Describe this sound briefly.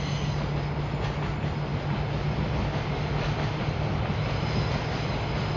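Container freight train rolling past on a curve, its wheels squealing over the steady drone of a diesel locomotive engine.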